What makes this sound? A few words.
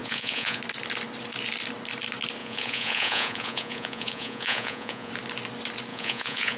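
card wrapper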